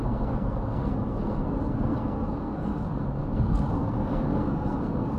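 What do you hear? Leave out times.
Steady road and tyre noise of a car driving at highway speed, heard from inside the cabin, with no breaks or sudden sounds.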